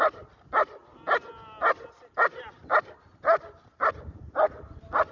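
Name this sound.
dog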